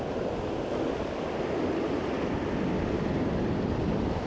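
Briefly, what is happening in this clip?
Surf breaking and washing over a rocky shoreline, a continuous rushing that swells and ebbs with each wave.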